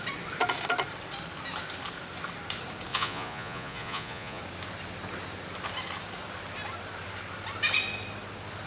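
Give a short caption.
Birds calling over a steady high insect drone.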